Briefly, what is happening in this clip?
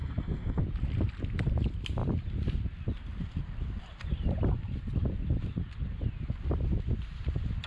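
Wind buffeting the microphone in uneven gusts: a loud, low rumbling that rises and falls, with occasional short knocks.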